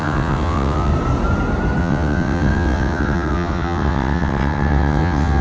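Distant fire engine siren wailing, its tones gliding slowly up and down in pitch, over the low rumble of traffic idling at an intersection.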